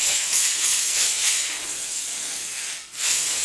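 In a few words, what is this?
recliner motor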